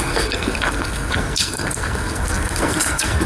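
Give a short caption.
Close-up chewing and biting of braised pork trotter, with many sharp, irregular mouth clicks.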